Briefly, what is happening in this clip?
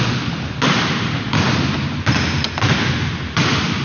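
Two basketballs dribbled on a hardwood gym floor.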